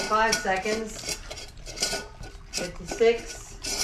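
A golden retriever eating from a stainless steel bowl on a tile floor: her muzzle and tongue knock and push the metal bowl in many quick clinks and rattles, and the bowl rings after each knock.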